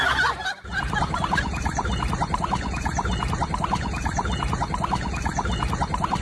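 A splash as a dog lands in a ditch of water, then a husky with its muzzle in a shallow channel lapping water, a steady rhythmic gurgle about four or five times a second.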